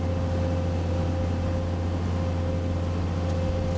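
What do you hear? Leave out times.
A 4700 self-propelled sprayer running steadily as it drives through corn while sidedressing: an even, deep engine drone with a constant whine above it.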